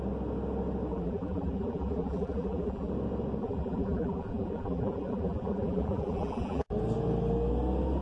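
City bus with a Cummins Westport C Gas Plus natural-gas engine, heard from inside the cabin, running steadily while standing. The sound cuts out for an instant about six seconds in. Then the bus pulls away with a rising whine that grows louder as it accelerates.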